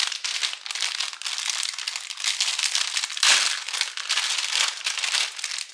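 Thin clear plastic bag crinkling and crackling as hands pull a plastic model-kit runner out of it. The crinkling is dense and continuous at first, then thins to a few separate crackles and fades near the end.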